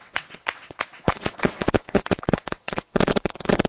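A small group of people clapping by hand in irregular, uneven claps, sparse at first and growing denser about a second in.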